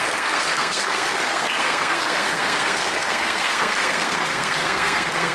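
Audience applauding steadily, dying down near the end.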